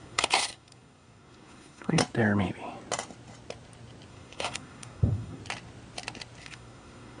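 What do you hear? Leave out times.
Loose metal screws and bolts clinking in a small metal tin as needle-nose pliers rake and pick through them, in scattered sharp clicks and short rattles.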